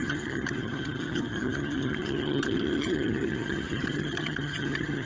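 Model train running along its track, heard from a camera riding on board: a steady running rumble from the motor and wheels, with scattered sharp clicks from the wheels on the rails.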